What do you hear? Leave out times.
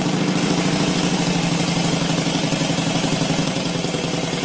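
Indian Chief's 1,200 cc V-twin being kick-started.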